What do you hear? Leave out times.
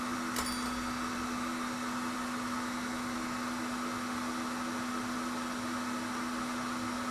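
Hot air rework station blowing steadily, a hiss of air over a constant low hum, while it heats the solder to reattach the metal shield on an iPhone 11 logic board.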